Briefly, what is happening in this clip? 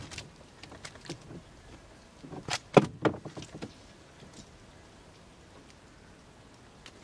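A catfish being landed into a small boat.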